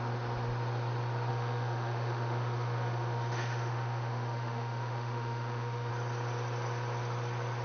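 Metal lathe running steadily, its motor and spinning three-jaw chuck giving a constant hum, while a tool turns down a delrin rod. A brief hiss comes about three seconds in.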